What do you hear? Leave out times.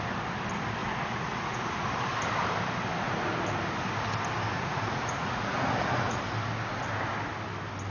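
Outdoor yard ambience: a steady rushing hiss that swells and fades a few times over a low hum.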